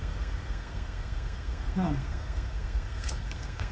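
Two sharp clicks of a tarot card being turned over and laid down, about half a second apart near the end, after a brief spoken 'hmm'.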